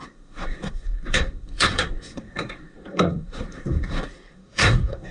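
Irregular knocks and clunks, one or two a second, with a loud one about four seconds in: a vehicle jack being worked under a heavy truck bed and jamming.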